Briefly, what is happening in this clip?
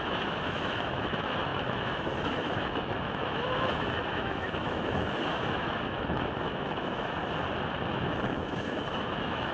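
Steady wind noise on the microphone over the wash of waves, with a boat moving through a rough, choppy sea.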